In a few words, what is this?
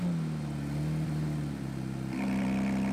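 car exhaust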